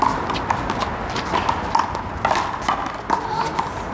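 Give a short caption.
Rubber handball being slapped by bare hands and bouncing off the concrete wall and court during a rally.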